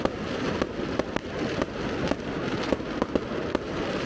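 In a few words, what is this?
fireworks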